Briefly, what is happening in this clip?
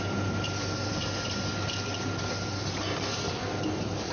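Automatic screw-driving machine for plastic electrical boxes running.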